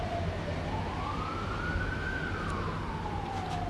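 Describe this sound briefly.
Emergency vehicle siren wailing.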